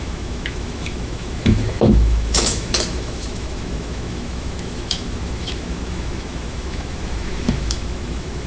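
Light clicks and taps of painted plastic spoons and a glass canning jar being handled and pressed together, with one soft thump about two seconds in.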